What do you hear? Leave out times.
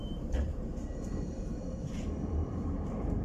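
Cabin noise inside a Solaris Urbino 12 city bus under way: a steady engine and road rumble, with scattered rattles and knocks from the body.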